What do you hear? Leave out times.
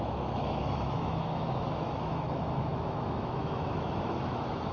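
Steady road traffic on a busy city street: a continuous rumble of passing cars and other vehicles.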